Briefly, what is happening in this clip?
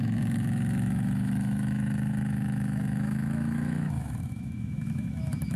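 ATV engine revving hard as the quad churns through deep mud, the pitch rising and falling with the throttle.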